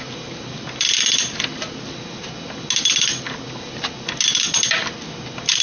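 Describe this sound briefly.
Half-inch ratchet clicking in short bursts as its handle is swung back between strokes, loosening the 24 mm hex of an oil filter housing cap counterclockwise.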